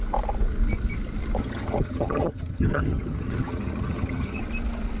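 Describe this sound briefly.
Water sloshing and splashing around a small open boat, with scattered knocks and a faint steady low hum underneath.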